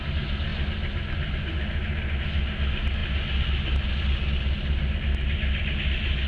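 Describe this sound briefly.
Two EMD GP-series diesel-electric locomotives, two-stroke diesels, working hard as they pull covered hoppers.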